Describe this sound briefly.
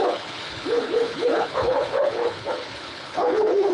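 Dog barking repeatedly in several runs of quick barks, over a steady background hiss.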